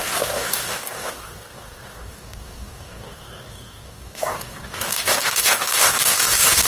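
Yellow Labrador retriever wading and splashing through shallow water. The splashing is light at first, dies away for a few seconds, then grows loud and choppy from about four and a half seconds in as the dog moves quickly through the water.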